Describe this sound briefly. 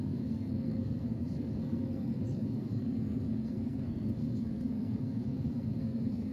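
Cabin noise of an Airbus A320neo on final approach, heard from a window seat over the wing: a steady engine and airflow hum with a held tone.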